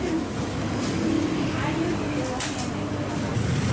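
Busy street background: a steady low hum of motorbike and car traffic with voices in the background. A brief crackle comes about two and a half seconds in.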